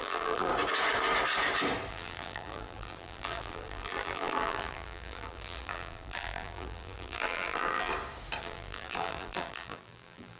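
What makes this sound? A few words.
scraping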